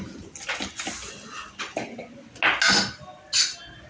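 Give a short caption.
Eating rice by hand from a steel plate: a few sharp clicks and scrapes of fingers against the plate, with quieter eating noises between.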